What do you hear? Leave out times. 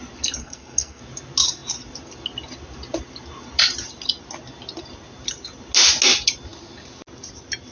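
Eating sounds: a metal spoon scrapes and taps on a ceramic plate as soft tofu is scooped up.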